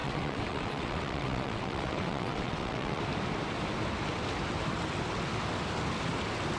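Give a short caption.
Waterfall falling steadily, a loud, even rush of water.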